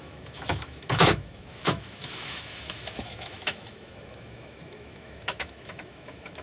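Plastic lid of a truck's dashboard storage compartment being shut, a few sharp knocks with the loudest about a second in, then steady background noise of a busy hall.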